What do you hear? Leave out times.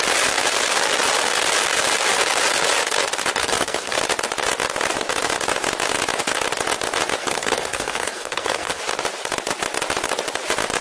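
Shogun SF895 Pop Corn Fountain, a ground fountain firework, burning with a steady hiss and dense, constant popping and crackling as its small stars burst.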